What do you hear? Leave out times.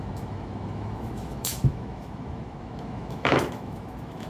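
Knife cutting into the plastic wrapping of a whole raw chicken: two pairs of short sharp clicks and scrapes.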